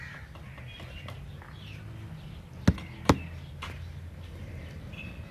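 Two sharp knocks about half a second apart, knuckles rapping a cement roof tile, over a steady low hum with faint bird calls.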